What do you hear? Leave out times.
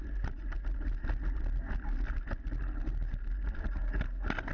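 Mountain bike descending a dirt trail, heard from a camera on the rider: heavy wind rumble on the microphone, with tyres crunching over gravel and the bike rattling and knocking over bumps.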